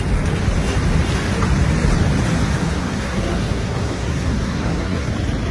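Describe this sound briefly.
Steady rushing of muddy floodwater running fast across a road.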